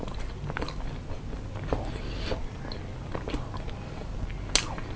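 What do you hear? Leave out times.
Close-miked chewing and wet mouth clicks of a person eating a soft pink filled bun.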